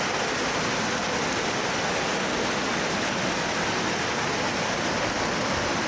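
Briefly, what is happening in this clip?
Steady, even rushing of a waterfall and its stream, the roughly 10 m Kotohiki Falls, with no change in level.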